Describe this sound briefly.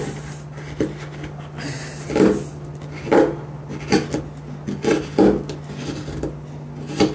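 Mora Companion carbon-steel scandi knife whittling a pine block.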